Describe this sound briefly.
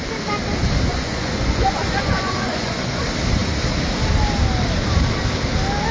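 Waterfall rushing steadily down a rocky canyon into a pool, with faint voices over it.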